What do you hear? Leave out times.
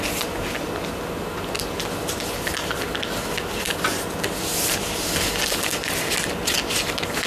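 A large sheet of origami paper being folded and creased by hand on a table: scattered soft rustles and crinkles with small paper clicks.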